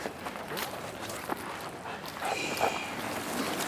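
Footsteps and scuffling over dry leaf litter and dirt as a dog and its handler move about, with a padded bite suit dragged along the ground: a string of irregular scrapes, rustles and crackles.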